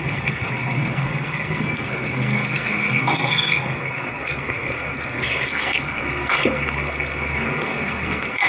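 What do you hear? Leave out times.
Steady water-like hiss of a kitchen.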